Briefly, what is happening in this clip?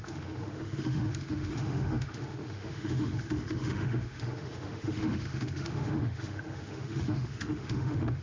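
A racing double scull under way, heard from its deck.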